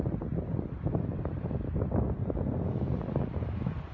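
Wind buffeting the microphone: a loud, uneven low rumble that comes in gusts.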